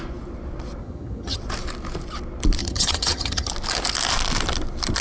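A foil trading-card pack being torn open by hand: a few faint ticks of card handling, then about halfway through a loud burst of wrapper crinkling and ripping lasting around three seconds.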